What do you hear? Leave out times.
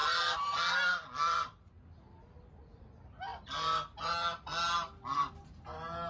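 Domestic Chinese geese honking in rapid bouts of loud, repeated calls, several birds at once, with short lulls between bouts.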